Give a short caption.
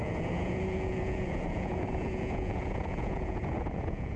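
Can-Am Maverick X3 side-by-side's turbocharged three-cylinder Rotax engine pulling away.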